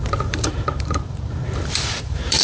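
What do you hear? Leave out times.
Light clicks and scrapes of wire strippers working a bare copper ground wire, bending it into a hook for a receptacle screw terminal. The clicks are scattered and irregular.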